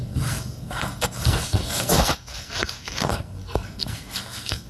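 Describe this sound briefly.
Paintbrush working white glue onto a wooden frame and cotton canvas, with scattered small clicks and knocks of handling.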